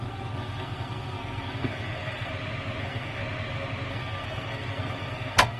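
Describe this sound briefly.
Restored 75-year-old Tauco bench drill press running, its freshly cleaned and oiled motor and belt drive giving a steady hum that is moderately noisy.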